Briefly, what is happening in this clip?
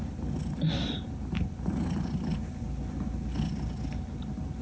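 Domestic cat purring faintly and steadily.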